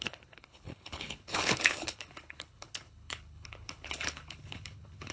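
Clear plastic packaging bag crinkling and rustling as it is handled, in irregular crackles, loudest about one and a half seconds in.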